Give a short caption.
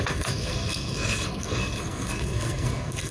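A person chewing a mouthful of food with crisp fresh greens, with irregular crunches and wet mouth clicks and a few sharper bites.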